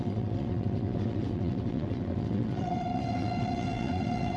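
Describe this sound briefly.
HGMU-30R diesel-electric locomotive running at speed: a steady engine drone with wheel-on-rail noise.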